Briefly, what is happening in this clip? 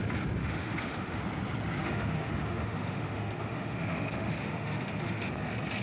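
A concrete mixer running steadily, with workers' voices over it.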